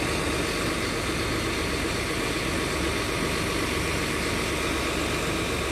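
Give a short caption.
Charter coach's diesel engine idling steadily.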